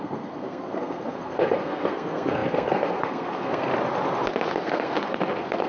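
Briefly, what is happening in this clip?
Aerial firework shells bursting in an irregular series of sharp bangs, several close together at times, over a steady background of noise.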